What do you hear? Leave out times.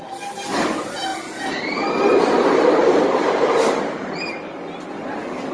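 Steel shuttle-loop roller coaster train running along its track.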